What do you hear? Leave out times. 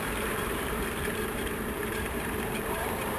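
Steady road and traffic rumble heard from a moving bicycle in city traffic.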